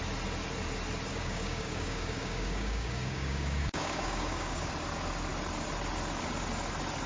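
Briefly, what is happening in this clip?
Scania S tractor unit's diesel engine idling steadily with a low, even throb.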